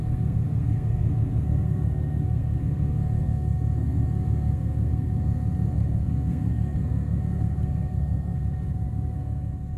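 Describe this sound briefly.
A small aerobatic biplane's piston engine idles steadily on the ground, a low rumble heard from inside the cockpit.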